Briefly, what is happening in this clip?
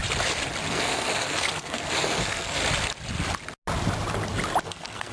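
Water rushing and splashing along the hull of a Bolger Oldshoe sailboat moving fast under sail, with a low rumble of wind.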